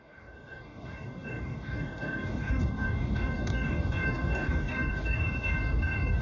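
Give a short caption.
Norfolk Southern train approaching: a low rumble that grows steadily louder.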